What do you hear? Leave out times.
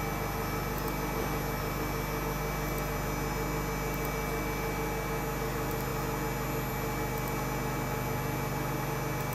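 Steady electrical hum with a faint hiss, unchanging throughout, with no distinct events.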